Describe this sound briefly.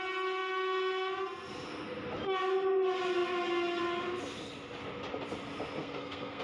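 An express train's locomotive horn sounds two long blasts.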